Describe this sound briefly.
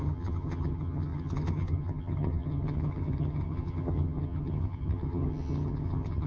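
Wind rushing over the microphone of a bicycle moving at speed, a steady low rumble, with frequent sharp ticks and rattles from the bike over the trail surface.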